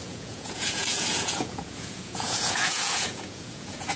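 Soft rustling and scraping as a cardboard doll box and a small plastic doll are handled and moved on a tabletop: two short spells, the second and louder one around the middle, with a few faint taps near the end.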